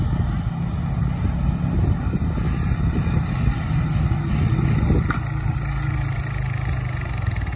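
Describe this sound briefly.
ATV engine running as the four-wheeler drives across the arena towing a calf roping dummy on a sled.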